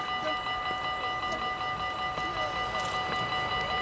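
NS Sprinter electric train approaching: a steady low rumble with a high whine of several even tones held flat throughout.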